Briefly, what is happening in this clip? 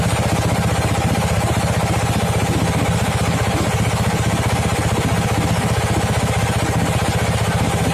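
Boat engine running steadily under way, heard from on board the boat.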